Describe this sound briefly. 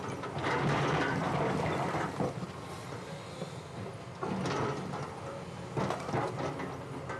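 Caterpillar 320E hydraulic excavator working concrete rubble: the engine runs steadily while the steel bucket scrapes, grinds and knocks broken concrete slabs, in loud bursts a few times.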